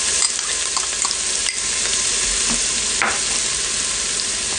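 Diced onion and garlic sizzling in hot olive oil in the stainless steel inner pot of an Instant Pot on its sauté setting: a steady sizzle with a few sharp clicks in the first few seconds.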